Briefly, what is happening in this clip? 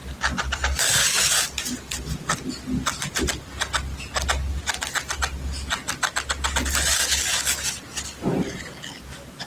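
Felting needle stabbing repeatedly into wool on a foam pad.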